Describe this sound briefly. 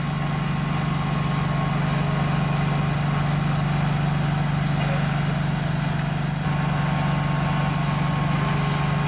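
Diesel-powered railway track maintenance machine running on ballast.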